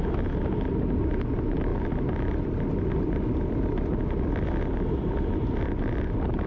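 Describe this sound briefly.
Steady wind rush over the microphone of a camera riding on a racing bicycle: a loud, continuous low rumble with a faint steady high whine running through it.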